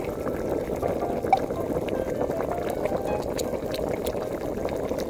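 Water boiling: a steady, dense bubbling, with one brief sharper tick about one and a half seconds in.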